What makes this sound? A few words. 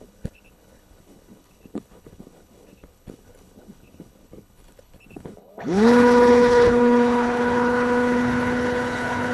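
electric motor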